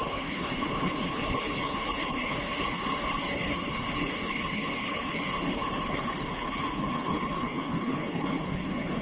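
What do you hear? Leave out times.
Madrid Metro 8000-series train running through an underground station without stopping.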